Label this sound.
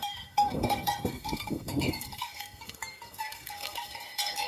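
sheep bell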